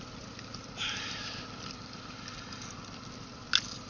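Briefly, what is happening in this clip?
Hands working a lure's treble hooks out of a fish's jaw: quiet rustling and scratching.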